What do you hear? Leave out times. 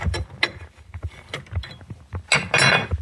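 Small metallic clicks and scrapes of an open-end wrench handled on a router's collet nut.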